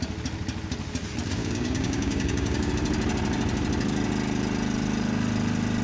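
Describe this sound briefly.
An engine starting.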